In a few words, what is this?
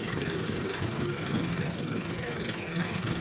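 diesel engine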